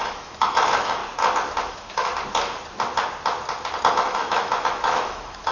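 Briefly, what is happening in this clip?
Dogs' claws tapping and scrabbling on a hard floor as a small dog and a puppy play, in quick irregular clusters of clicks.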